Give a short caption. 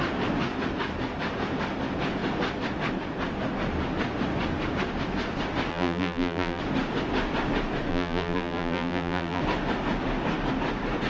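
Steam-hauled passenger train running, heard from an open carriage window: a steady loud rumble and clatter of wheels on the rails.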